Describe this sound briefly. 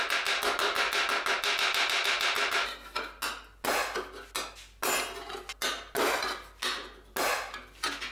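Steel being worked by hand with a file or rasp: long separate rasping strokes.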